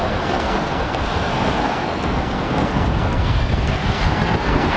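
Small sea waves breaking and washing up on a sandy beach, under heavy wind rumble buffeting the microphone.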